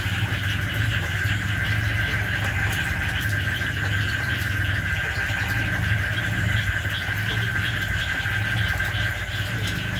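A steady night-time chorus of calling animals: a continuous high, rapidly pulsing trill that does not change. Beneath it runs a low, steady hum.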